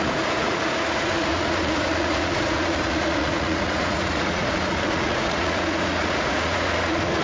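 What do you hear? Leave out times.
Engine of a ZIL-131 6x6 truck running steadily at low speed as the truck crawls through a muddy trial obstacle.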